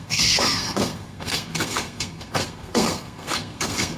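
Ssang jeol bong (nunchaku) swishing through the air as it is swung through a V-strike. There is a longer swish near the start, then a quick run of short, soft swishes and brushes.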